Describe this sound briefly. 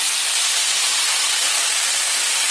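Water poured into a hot frying pan of sautéed carrots and collard greens, hissing and sizzling loudly as it boils off into steam. The hiss stays steady.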